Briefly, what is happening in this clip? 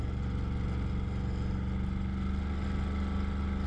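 Twin-turbo Trans Am's engine heard from a camera mounted on the car.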